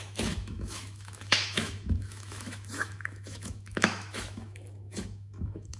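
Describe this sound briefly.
Hands squeezing, pressing and stretching a large mass of thick, glossy slime: wet squishing with irregular crackles and pops as the slime folds and stretches.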